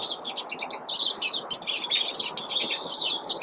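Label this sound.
songbird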